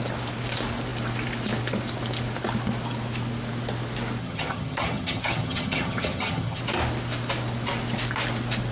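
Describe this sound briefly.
A cat scratching in the litter of a plastic litter box to cover up after urinating.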